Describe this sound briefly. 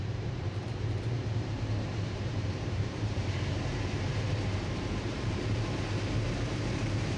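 Train approaching, its low steady drone and rushing rail noise growing steadily louder as it nears.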